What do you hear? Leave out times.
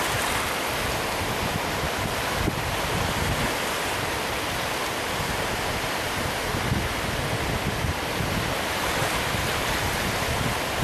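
Steady rush of small lake waves washing over a shallow beach, with wind buffeting the microphone as a fluctuating low rumble.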